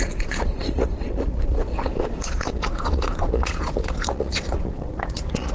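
Close-miked chewing of a mouthful of spicy braised beef skin and offal: irregular wet, sticky smacks and crunchy clicks, over a steady low hum.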